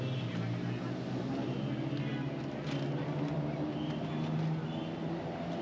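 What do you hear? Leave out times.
City street traffic: motor vehicle engines running on the road.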